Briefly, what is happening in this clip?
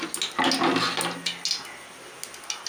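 An aluminium kadai on a gas stove being handled with a cloth: light knocks and scrapes of the pan, with scattered small ticks.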